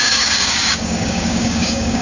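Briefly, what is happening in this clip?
Bench-mounted circular saw running with a steady motor hum as wooden boards are fed into the blade.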